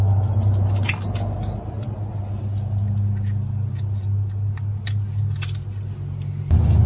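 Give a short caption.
Small metal parts clinking and rattling as a bracket, screws and a boost control solenoid are handled and fitted by hand, with many short sharp clicks.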